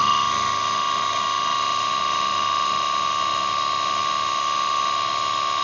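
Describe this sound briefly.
O.S. FS-20 four-stroke glow model engine running steadily at constant speed, a high-pitched buzzing drone with a strong steady tone.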